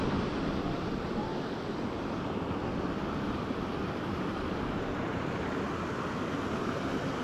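Small waterfall on a mountain stream rushing steadily into a pool: constant splashing water noise.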